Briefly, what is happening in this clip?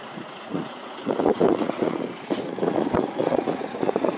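DAF XF truck moving slowly past, its diesel engine running under irregular knocks and rattles.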